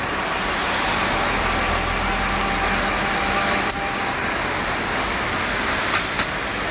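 Steady street noise of an old-type tram running along its rails amid passing car traffic, with a few sharp clicks about halfway through and twice more a couple of seconds later.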